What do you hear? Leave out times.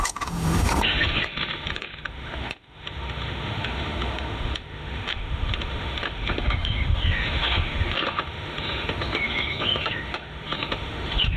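Handling sounds of a riflescope being adjusted on a bolt-action rifle: scattered small clicks, ticks and rubbing from hands on the scope.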